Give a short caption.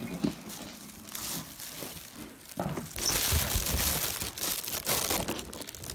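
Clear plastic crinkling and rustling right against the microphone, with handling rubs.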